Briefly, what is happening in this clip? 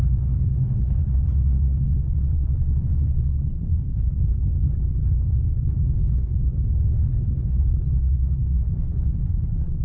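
Volvo FH 460 truck driving along: a steady low rumble of engine and road noise.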